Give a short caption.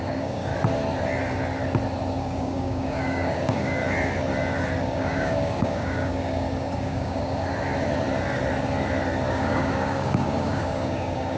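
A basketball bouncing on a hard outdoor court.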